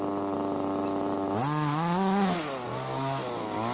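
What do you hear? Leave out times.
Small two-stroke engines of radio-controlled off-road buggies, revving up and falling back over and over as the cars race over the jumps, with a couple of longer stretches held at a steady note.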